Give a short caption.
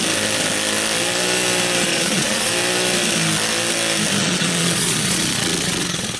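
Small Chinese ATV engine running on its newly fitted replacement DC CDI ignition: a sign the homemade ignition works. Engine speed sags and picks back up again and again.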